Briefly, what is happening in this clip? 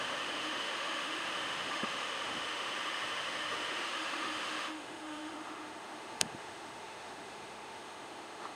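Stretched Chrysler 300 limousine idling with a steady hum.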